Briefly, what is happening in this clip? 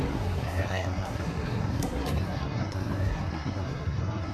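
Steady low rumble of street traffic, with people's voices talking nearby.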